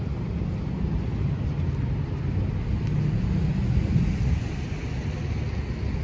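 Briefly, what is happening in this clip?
Wet city street ambience: steady traffic noise over a low rumble.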